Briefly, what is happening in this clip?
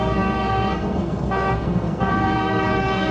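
Steam locomotive chime whistle blowing three blasts, long, short, long, ending the long-long-short-long grade-crossing signal, over the low rumble of the train.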